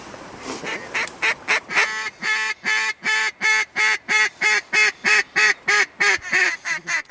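Duck call blown by a hunter in a long, rhythmic series of quacks, about four a second, starting about half a second in and cutting off at the end: a calling sequence aimed at passing ducks.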